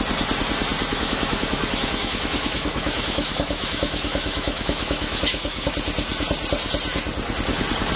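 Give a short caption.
Engine of a homemade vehicle-mounted circular sawmill running steadily as its blade rips a waru log lengthwise, with a higher cutting hiss that swells and fades in stretches as the log is pushed through.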